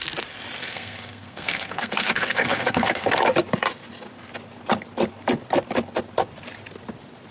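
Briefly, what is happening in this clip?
Slime being squeezed, stretched and pressed by hand, giving wet crackling, clicking and popping in fast runs of small pops.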